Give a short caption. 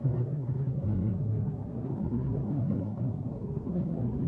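Loud, continuous low rumble with crackling through it, like rolling thunder.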